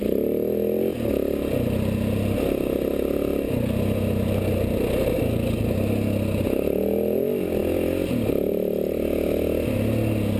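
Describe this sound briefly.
Enduro dirt bike engine under way, its pitch rising and falling again and again as it accelerates and backs off.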